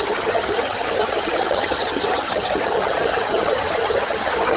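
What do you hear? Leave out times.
River water flowing steadily, a continuous trickling, babbling wash with no break, with faint short high chirps scattered through it.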